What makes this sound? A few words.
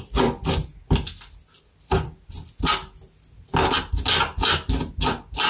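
kitchen utensils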